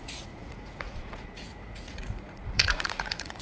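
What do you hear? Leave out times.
Aerosol lacquer spray can hissing in a string of short bursts as a light coat goes onto a wooden stool seat.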